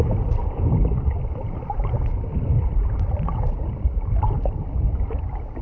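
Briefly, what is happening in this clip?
Water sloshing and gurgling around a camera held underwater while snorkeling: a muffled, uneven low rumble.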